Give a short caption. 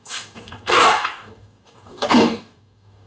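Scattered clicks and knocks of handling.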